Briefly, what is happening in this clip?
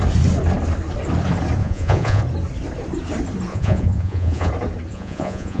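Sea water slapping and splashing against the hull of a drifting boat, in uneven irregular bursts, over a steady low rumble of wind on the microphone.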